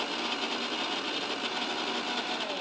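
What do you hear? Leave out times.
Electric mixer grinder with a stainless steel jar running steadily, blending cooled curry with almonds.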